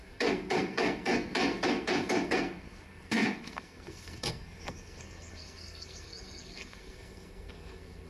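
A quick run of about nine sharp knocks, about four a second, each with a short ring, followed by two more single knocks a second or so apart.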